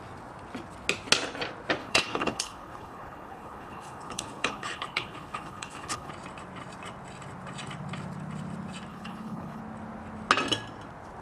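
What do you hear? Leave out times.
Small metal parts and hand tools clicking and clinking on and off while a chainsaw component is worked apart by hand.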